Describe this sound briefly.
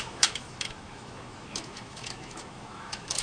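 Light, irregular clicks and taps of a silicone pastry brush working melted butter onto dough rolls on a foil-lined baking sheet and dipping into a glass bowl, over a faint steady room hum.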